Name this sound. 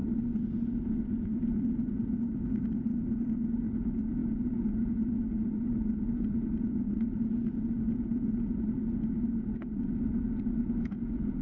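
bicycle riding noise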